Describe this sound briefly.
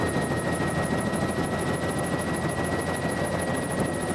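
Helicopter running on the ground before take-off, heard from aboard: a loud, steady engine and rotor noise with thin whines that climb slowly in pitch.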